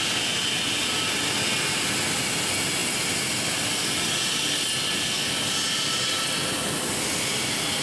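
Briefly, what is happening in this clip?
Industrial strawberry bubble-washing machine running: a steady rush of water from the spray bars and bubbling wash tank, mixed with the running of the machine's conveyor drive.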